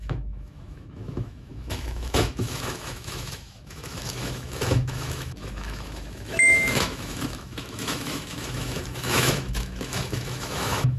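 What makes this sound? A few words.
plastic bag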